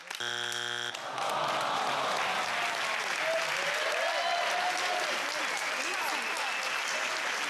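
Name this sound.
buzzer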